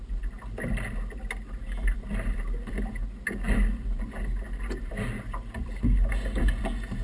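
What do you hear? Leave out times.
Choppy river water slapping and splashing against the hull of a small outboard motorboat in irregular knocks, over a steady low rumble.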